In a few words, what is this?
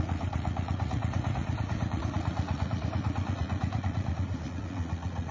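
diesel engine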